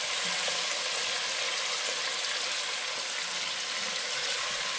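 Pork ribs sizzling in hot oil as they are seared in a stainless steel pressure cooker pot: a steady, even hiss.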